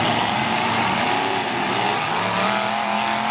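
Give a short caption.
Demolition derby trucks' engines revving, several engines overlapping, their pitches rising and falling.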